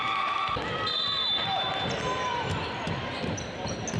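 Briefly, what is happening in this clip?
Indistinct shouting and chatter from players and spectators echoing in a gymnasium, with a futsal ball bouncing and being kicked on the hardwood court.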